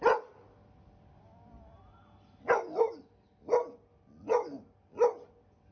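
Chocolate Labrador barking at a kitten: one sharp bark, then after a pause a run of five short barks, the first two close together.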